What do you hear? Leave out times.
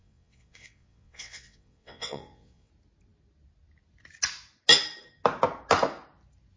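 Eggs being cracked and separated by hand: sharp taps and clinks of eggshell against ceramic bowls, coming irregularly.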